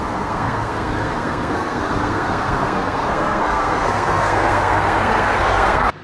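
Steady rushing outdoor background noise with a low rumble, like traffic or wind in an open-air location recording, that cuts off abruptly about five and a half seconds in and gives way to a much quieter hiss.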